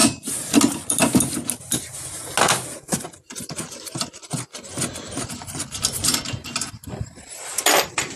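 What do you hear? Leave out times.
Irregular clicks, knocks and clatter of a socket wrench and hands working at the wiper-arm nuts and the plastic windshield cowl.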